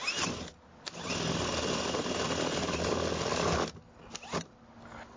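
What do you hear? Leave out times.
Cordless drill driving a screw into a camera mounting block on siding.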